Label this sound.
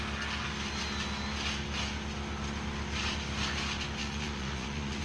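wood chipper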